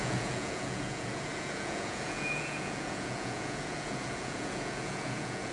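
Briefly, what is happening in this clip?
DMG DMU60 monoBlock five-axis CNC machining centre milling a metal block.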